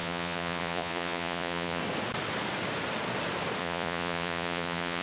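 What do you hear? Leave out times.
Arkansas River floodwater rushing through the open spillway gates of a lock and dam: a loud, steady, unbroken rush of turbulent water.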